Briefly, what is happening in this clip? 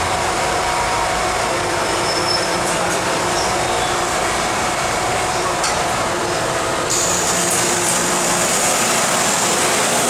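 Hong Kong MTR M-Train subway car running underground, heard from inside the car by the doors: a steady rumble of wheels on track with the whine of the traction motors.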